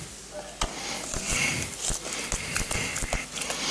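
Spoon and plastic container scraping and tapping in a stainless steel mixing bowl as wet diced vegetables are scraped in and stirred: faint irregular clicks and clinks, one sharper tap about a second in.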